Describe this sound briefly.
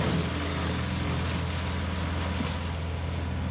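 John Deere 2038R compact tractor's diesel engine running steadily at working speed, driving a PTO wood chipper.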